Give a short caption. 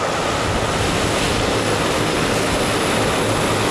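Hovercraft running.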